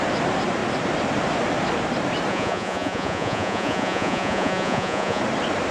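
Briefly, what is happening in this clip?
Steady rush of falling and flowing water from Victoria Falls and the Zambezi River in its gorge, an even, unbroken noise.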